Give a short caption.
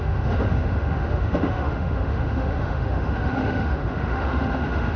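JR 205 series electric commuter train running along the line, heard from the driver's cab: a steady rumble of motors and wheels on the rails.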